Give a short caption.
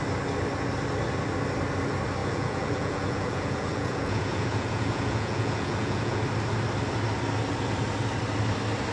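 Semi truck's diesel engine idling steadily, heard from underneath the truck, with a dense even hiss over the low engine hum.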